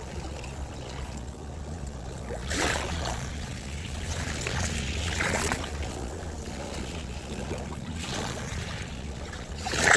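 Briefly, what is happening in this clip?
Small sea waves lapping and washing over a rocky shore, with irregular splashes.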